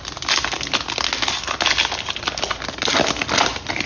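Foil wrapper of an NBA Hoops Premium Stock card pack crinkling and crackling in the hands as it is opened, in irregular runs of sharp crackles.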